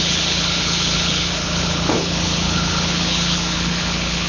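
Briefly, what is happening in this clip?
Hot-water extraction carpet-cleaning machine running: a steady hum of the vacuum with a rushing hiss of air and water through the stainless steel wand as it is drawn across the carpet in strokes.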